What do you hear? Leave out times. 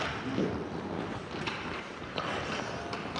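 Ice hockey play: skate blades scraping across the ice under a steady wash of rink noise, with several sharp clacks of sticks and pucks scattered through it.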